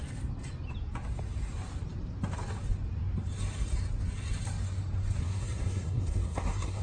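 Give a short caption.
A wide landscape rake dragged back and forth through grass, spreading lawn top dressing with repeated scraping strokes. A steady low rumble runs underneath.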